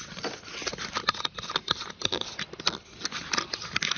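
Handling noise from a GoPro on a pole being taken in hand: irregular clicks, knocks and scrapes of the mount and pole, several a second.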